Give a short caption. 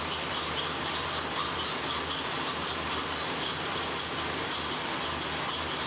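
1985 Corvette's 5.7-litre Tuned Port Injection V8 idling steadily with the air conditioning running.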